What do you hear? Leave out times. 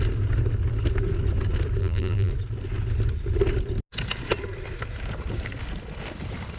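Mountain bike climbing a rocky dirt singletrack: a steady low rumble of wind and trail vibration on the bike-mounted camera's microphone, with scattered clicks and rattles from tyres on gravel and the bike itself.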